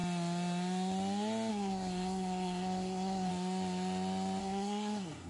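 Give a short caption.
Two-stroke gas chainsaw at full throttle cutting into a large upright log, its engine note sagging briefly under load several times.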